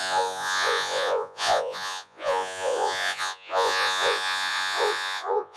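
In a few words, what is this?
dog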